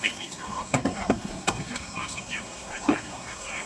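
Indistinct voices talking, with a few sharp knocks about a second in.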